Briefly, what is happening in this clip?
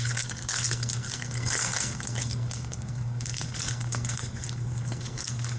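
Foil trading-card pack wrapper crinkling and cards rustling as they are handled, in irregular bursts over a steady low hum.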